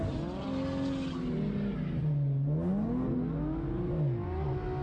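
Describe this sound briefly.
Tuned Infiniti G37's 3.7-litre V6 revving hard, its pitch climbing and dropping again and again as the car is whipped around on snow.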